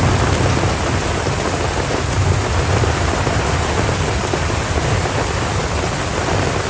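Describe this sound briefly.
Tropical rain falling steadily on forest foliage and a wet dirt track.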